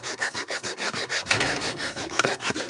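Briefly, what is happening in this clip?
Sandpaper wrapped round a wooden block scrubbed rapidly back and forth against the edge of a round disc.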